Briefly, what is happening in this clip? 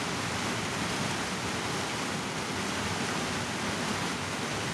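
Mountain creek cascading over boulders in a narrow rock gorge: a steady, loud rush of white water.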